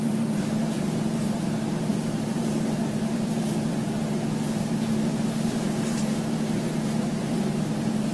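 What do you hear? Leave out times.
A steady low hum in a quiet room, even throughout.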